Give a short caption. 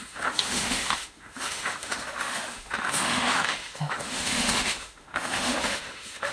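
Shredded cabbage and carrot being squeezed and tossed by hand in a plastic bucket.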